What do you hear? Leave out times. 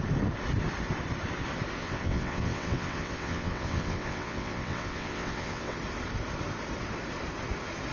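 Slurry of sand and water gushing from a dredge discharge pipe into the water over the low rumble of heavy diesel machinery.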